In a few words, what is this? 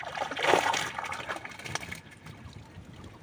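water splash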